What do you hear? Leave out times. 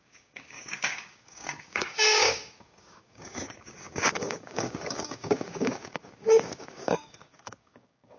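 Irregular bursts of clicks, knocks and crackling rustles from objects being handled, with a rattan chair moved close by and the phone handled.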